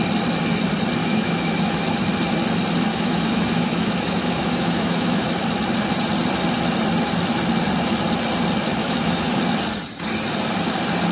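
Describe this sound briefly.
Small electric press-top blender (pink Krypton mini chopper) motor running steadily, blending blueberries, milk and ice cream into a milkshake.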